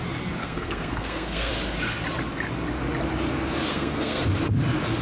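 Water trickling in a thin stream from the spout of a clay moringa jug into a stainless steel cup. About four and a half seconds in there is a single short knock.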